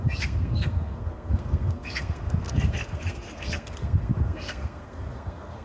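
Magpie giving short, harsh calls, about eight of them at uneven intervals with a quick cluster in the middle, over a low uneven rumble.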